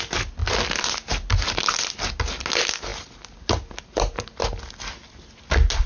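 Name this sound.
slime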